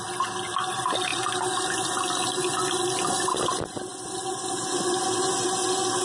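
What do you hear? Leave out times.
1977 Kohler K-9262 toilet ballcock running, water hissing and spraying into the tank as it refills, with splashing.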